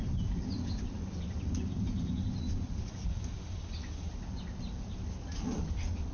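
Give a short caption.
Puppies crowding and squeezing through a dog door: soft scuffling and a few clicks, with short faint high chirps now and then over a steady low rumble.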